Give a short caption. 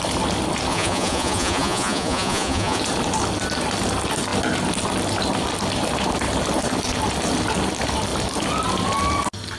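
Chocolate syrup of cocoa, sugar and water bubbling at a boil in a frying pan while a wooden spoon stirs it, with a steady simmering hiss and many small pops.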